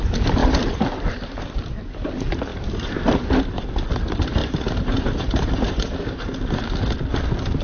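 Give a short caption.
Mondraker Superfoxy enduro mountain bike descending a trail at speed: continuous clattering and rattling of the chain, frame and tyres over roots and rocks, with a steady low rumble.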